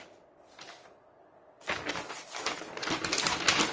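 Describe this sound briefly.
Paper sheet being handled.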